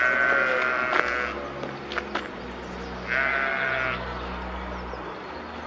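An animal bleating twice: a longer call near the start and a shorter one about three seconds later, with a few faint clicks between.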